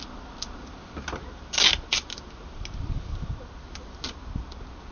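A strip of duct tape being cut and handled: small clicks and rustles, with one short crackling rip about two seconds in, the loudest sound.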